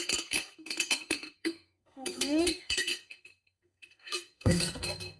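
A utensil clinking and scraping against an enamel baking dish while spreading sauce, in a quick run of clicks. A single louder knock comes about four and a half seconds in.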